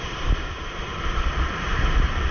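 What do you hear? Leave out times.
Whitewater rushing and splashing around a kayak, heard close on an action camera with water and wind buffeting the microphone.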